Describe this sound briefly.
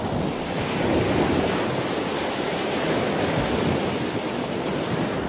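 Ocean surf.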